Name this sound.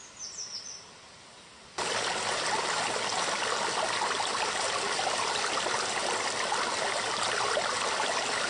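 stream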